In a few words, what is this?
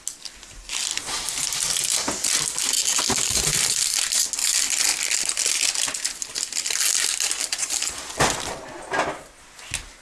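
card pack wrapper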